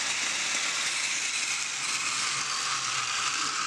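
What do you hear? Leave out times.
Battery-powered TOMY Trackmaster toy train motors whirring, their plastic gearing rattling steadily as the trains run along plastic track.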